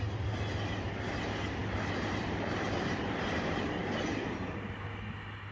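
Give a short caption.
General Electric diesel-electric locomotive passing close.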